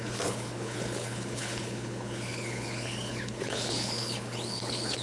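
A marking gauge is drawn along the edge of a rough-sawn board, with one sharp click about half a second in, over a steady low hum. A bird chirps several times in the second half.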